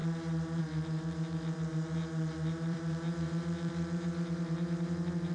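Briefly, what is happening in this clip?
Hexacopter's six brushless motors (LD-Power MT3110, 10x4.5 propellers) hovering, heard from on board.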